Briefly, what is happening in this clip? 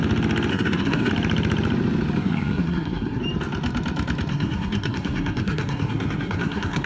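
Kubota two-wheel walk-behind tractor's single-cylinder diesel engine running steadily while it pulls a trailer through mud.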